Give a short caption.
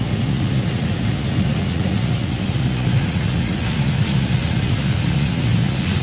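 A steady low hum.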